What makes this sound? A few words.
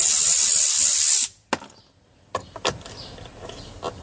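cordless ratchet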